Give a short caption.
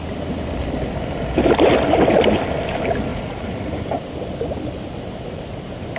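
A hooked musky splashing at the surface beside a canoe.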